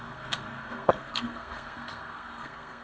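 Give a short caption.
Eating sounds at a meal table: scattered, irregular sharp clicks and taps.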